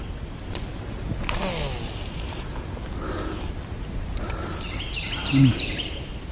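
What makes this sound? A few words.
bird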